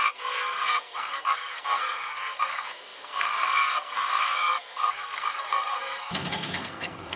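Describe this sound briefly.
Wood lathe running while a turning tool cuts into the bottom of a spinning hard cherry plum bowl blank to form the tenon. The tool scrapes and cuts in several long passes with short pauses between them.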